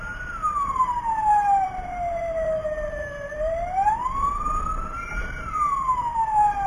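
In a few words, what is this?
siren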